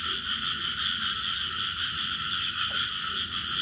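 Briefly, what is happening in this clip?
Dusk chorus of frogs and crickets: a dense, unbroken trilling that holds steady throughout. Now and then a short low call of about three quick notes sounds through it.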